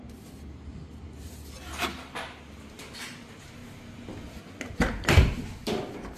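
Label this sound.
car door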